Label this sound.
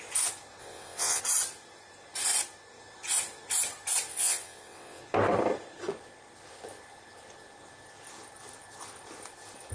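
spray can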